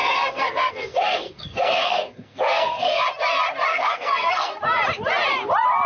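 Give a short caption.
A team of young girls in a huddle, chanting and shouting together.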